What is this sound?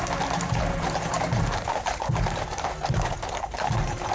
The full procession for Her Late Majesty, Queen Elizabeth II, as they march down the Long Walk towards Windsor Castle on 19th September 2022. Raw and unedited, including sounds of marching soldiers, trotting horses, a marching band, applause from the crowd, and distant cannon fire every minute. The vehicle carrying The Queen's coffin drives past at around 5:40, roughly 3 meters from the microphone.
An example of how you might credit is by putting this in the description/credits:
The sound was recorded using a "Zoom H6 (MS) recorder" on 19th September 2022.